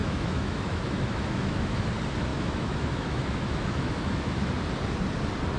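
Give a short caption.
Steady rushing of flowing river water, a loud, even noise with no breaks.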